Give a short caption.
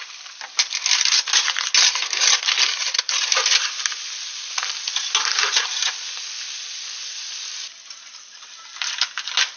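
Hot, freshly air-fried chicken pieces sizzling in a parchment-lined air fryer basket while metal tongs lift them out, with tong clicks and paper rustling.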